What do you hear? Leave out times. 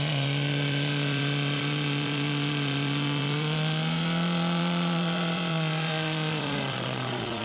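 Portable fire pump engine running rough and uneven.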